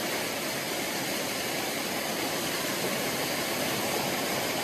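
Steady rush of flowing creek water, an even noise with no distinct events.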